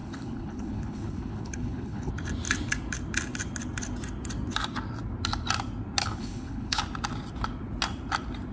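Light, irregular metallic clicks of an open-end spanner working an 11 mm nut tight on the threaded bushing of a water heater's temperature-control variable resistor. The clicks start about two seconds in.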